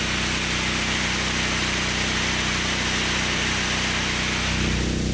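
Small portable gasoline water pump running steadily, with the hiss of water jetting from a fire hose nozzle. The spray hiss drops away about four and a half seconds in, while the pump engine keeps running.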